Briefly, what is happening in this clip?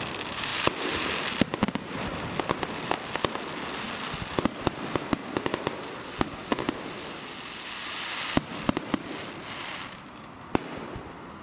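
Fireworks display: a rapid, irregular series of sharp bangs from aerial bursts over a continuous crackle, with spells of hissing.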